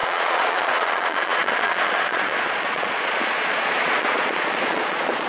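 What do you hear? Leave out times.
A car driving.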